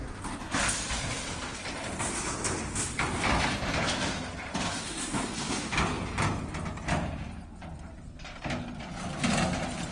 Sound effects > Objects / House appliances
Junkyard Foley and FX Percs (Metal, Clanks, Scrapes, Bangs, Scrap, and Machines) 206
Bash, dumpster, Robotic, waste